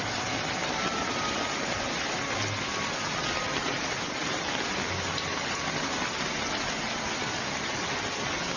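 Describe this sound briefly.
Heavy rain and muddy floodwater rushing down a street together make a steady, even hiss that never lets up.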